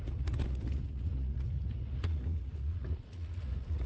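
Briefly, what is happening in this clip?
Wind buffeting the microphone of a mountain bike's camera as it rolls down a dirt singletrack, with a constant low rumble and scattered clicks and rattles from the bike and tyres on the trail.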